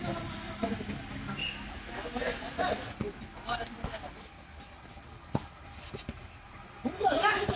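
Boys' voices shouting and calling out during an informal football game, with scattered knocks of the ball being kicked and one sharp kick a little past halfway. A louder burst of shouting comes near the end.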